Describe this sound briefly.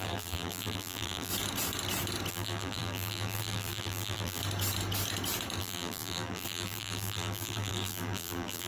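Rust-Oleum acrylic lacquer aerosol can spraying in repeated short hissing bursts, laying light coats of paint.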